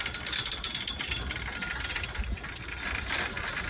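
Ride on a 1972 SLI double chairlift: the haul rope and sheaves running with a steady mechanical rattle of light clicks and a faint high whine.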